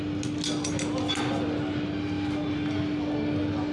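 Gym equipment clinking: a quick run of light metallic clicks in the first second and a half, then a steady hum of the gym with one constant low tone.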